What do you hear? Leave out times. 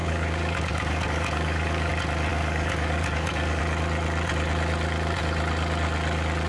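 Suzuki Multicab's F6A three-cylinder engine idling at the tailpipe, broken by irregular "tak... takatak" pops: a random misfire.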